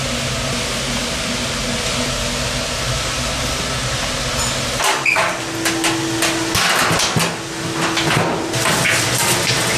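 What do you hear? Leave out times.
Noodle-shop kitchen work.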